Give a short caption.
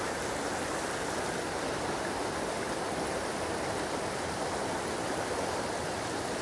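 Mountain headwater stream flowing: a steady, even rush of water.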